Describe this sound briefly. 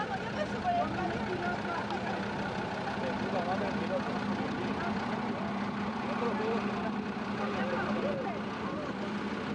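A vehicle engine running steadily, with people talking over it.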